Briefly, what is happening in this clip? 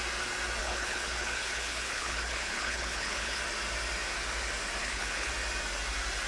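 A salon hair appliance running, giving a steady electric whir over a strong low hum.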